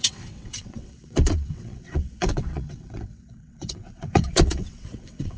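Irregular clicks, knocks and a few heavier thumps inside a parked car's cabin as someone shifts in the seat and handles things, with rustling between them.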